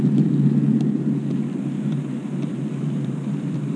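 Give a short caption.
OO gauge model goods wagons rolling past close by on model track: a steady rumble of wheels on rails, with faint clicks as the wheels cross the rail joints.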